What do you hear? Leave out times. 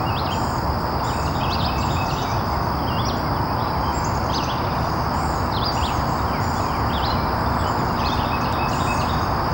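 Wetland ambience: a steady high insect drone with frequent short bird chirps and calls scattered over it, above a faint low rumble.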